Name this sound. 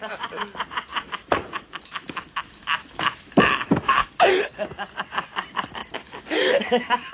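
laughter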